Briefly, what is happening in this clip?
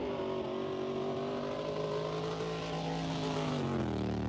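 Drag boat engines running with a steady, even drone.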